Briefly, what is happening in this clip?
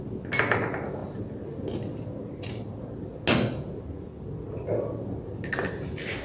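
Laboratory glassware being handled.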